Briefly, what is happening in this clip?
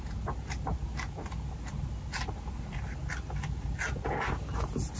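Pages of a new paper planner being turned and handled.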